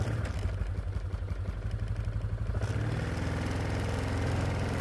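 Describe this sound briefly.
A vehicle engine running steadily at idle.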